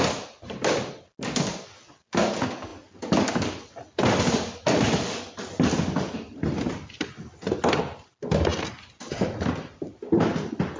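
Footsteps on old wooden floorboards: a steady run of dull thuds, about two a second.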